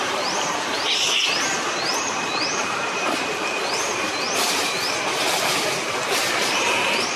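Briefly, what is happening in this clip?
Birds calling.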